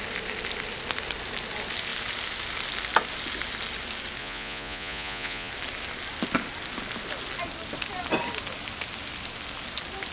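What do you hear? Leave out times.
Pork dorae-chang (mesentery) sizzling as it fries on a hot plate.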